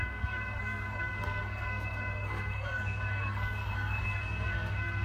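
Approaching diesel freight locomotive, its low engine hum growing slowly louder as it nears, with a steady high ringing over it and a few faint bird chirps.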